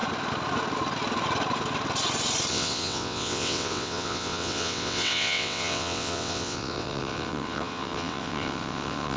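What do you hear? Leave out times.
Homemade circular sawbench running steadily while its blade rips a mahogany log lengthwise. The hiss of the cut rises over the machine's drone in several passes.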